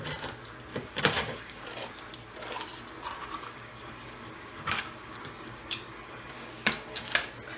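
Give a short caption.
Handheld crank can opener being turned around a can of diced tomatoes: a run of irregular clicks and knocks as it works round the rim.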